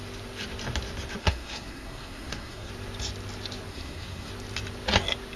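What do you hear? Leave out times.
Knife paring the rib bones from a horse mackerel fillet: faint, irregular clicks and short scrapes of the blade against the bones, over a steady low hum.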